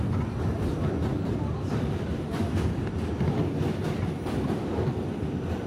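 New York City subway train running across the Manhattan Bridge: a steady rumble with irregular clacks of the wheels over the rail joints.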